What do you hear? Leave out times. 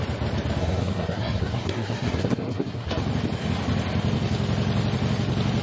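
Harley-Davidson V-twin motorcycle engine running as the bike rides along a street, with a low, pulsing exhaust note.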